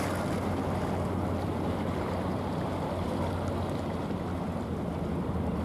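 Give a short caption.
Low steady drone of a passing bulk carrier's engine over rushing water from her bow wave and wind on the microphone, with a few brief louder swooshes.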